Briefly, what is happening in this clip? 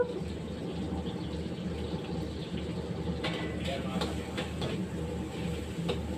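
Ginger and onion sizzling in hot oil in a steel wok while a wok ladle stirs them, the ladle clinking and scraping against the pan a few times.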